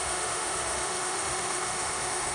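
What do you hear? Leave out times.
Reverse-osmosis watermaker's pump running steadily on a test run, a constant motor tone with hiss, just after a faulty non-return valve that let reject water mix back into the fresh water was replaced.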